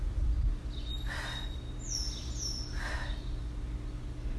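A woman's breathing as she does crunches: a short exhale about every two seconds, with a steady low hum beneath.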